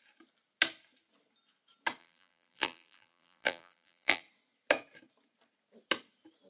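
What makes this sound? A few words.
wood chopping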